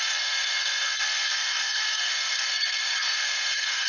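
Metal lathe taking a power-fed turning cut on a metal bar: a steady cutting hiss with several high steady tones, and a few sharp ticks as the chips break off the chip-breaker tool.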